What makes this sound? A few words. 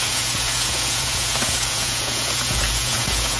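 frying pan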